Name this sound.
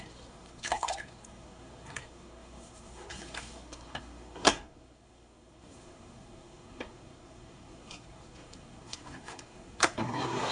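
stand mixer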